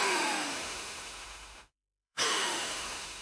Futuristic Drill Machine
Slightly designed sound recorded using a drill. Perfect for robot sounds, machines, sci-fi and servo motors.
robotic, whir